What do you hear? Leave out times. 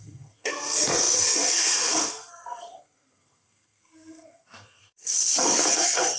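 Wooden spoon stirring vermicelli as it fries in oil in an aluminium pot: a hissing sizzle and dry rustle that comes in spells.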